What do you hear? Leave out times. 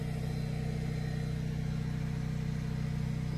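Carpet extractor's vacuum running steadily as a water claw sucks dirty, urine-laden water out of a rug.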